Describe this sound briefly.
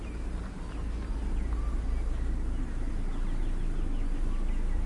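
Outdoor ambience: birds chirping faintly now and then over a steady low rumble.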